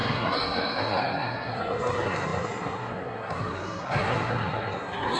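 Basketball game sounds on a gym's hardwood court: a ball bouncing amid players' shouting voices.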